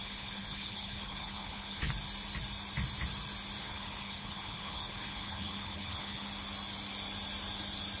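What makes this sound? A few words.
hum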